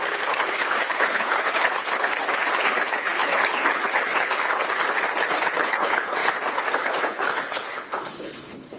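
Audience applauding, dying away about eight seconds in.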